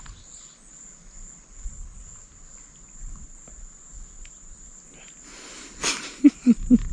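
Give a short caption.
Insects buzzing in a steady high tone over near quiet.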